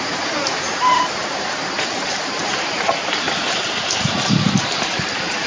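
Forest ambience: a steady hiss with a few short bird chirps and scattered clicks, and soft low rustling a little before the end.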